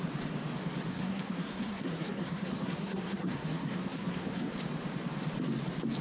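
A metal ballpoint pen being screwed back together by hand: a faint run of quick, light ticks, about five a second.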